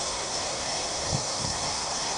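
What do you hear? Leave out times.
Steady, high-pitched chorus of insects trilling in the grass.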